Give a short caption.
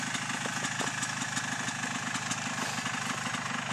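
ATV (quad) engine idling steadily, with a fast even firing beat and no revving.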